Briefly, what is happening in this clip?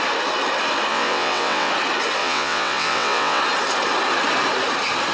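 Freight train rolling steadily past behind a BB 26000 electric locomotive: a continuous rumble of open box and flat wagons on the rails, with faint wheel squeal and scattered clicks over the rail joints.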